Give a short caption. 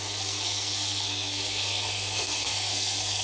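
Diced chicken breast sizzling in hot olive oil in a non-stick wok. The sizzle jumps up as the lid comes off and grows louder, while a slotted spatula stirs the pieces with scattered scrapes and taps against the pan.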